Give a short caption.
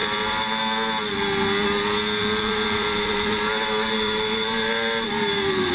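Sport motorcycle engine at high revs under hard track riding, with wind rush.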